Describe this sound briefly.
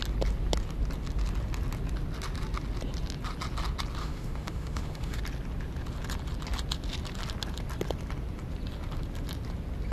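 Two cats crunching dry kibble from paper plates: a steady run of small, crisp crunches and clicks, with the plates crinkling now and then.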